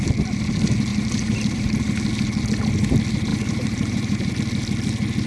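Low, steady hum of a small boat motor idling.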